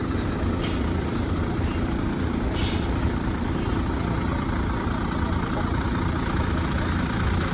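A large vehicle engine idling steadily, with two short hisses about a second and a half and two and a half seconds in.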